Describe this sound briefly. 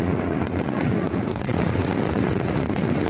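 Large aerial fireworks display: a dense, continuous barrage of shell bursts and crackle that blends into a steady, loud rumble without pauses.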